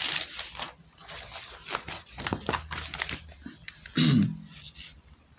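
A sheet of paper being handled and laid flat on a desk: rustling at first, then scattered light taps and scrapes. A brief vocal sound about four seconds in is the loudest moment.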